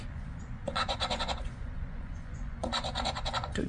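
A scratch-off lottery ticket being scratched to uncover its number spots, in two short bursts of quick scratching strokes, one about a second in and one near three seconds.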